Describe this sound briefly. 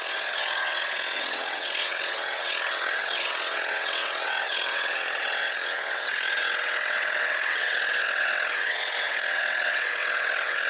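Electric dog clippers running with a steady high whine, the blade shearing through a standard poodle's coat in a body shavedown.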